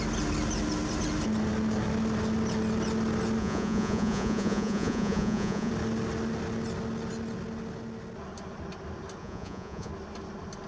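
Heavy diesel engine running steadily, getting quieter about eight seconds in, with scattered light clicks and knocks.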